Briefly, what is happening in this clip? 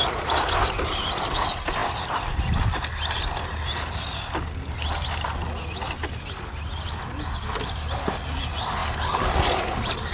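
Outdoor ambience: indistinct voices chattering over a steady low hum, with scattered clicks and ticks.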